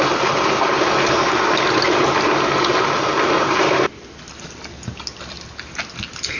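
Hot kimchi soup ladled over rice into a ceramic bowl: liquid pouring and splashing over a steady hiss. About three and a half seconds in, this cuts off suddenly to near quiet, with a few light clicks of a spoon stirring in the bowl.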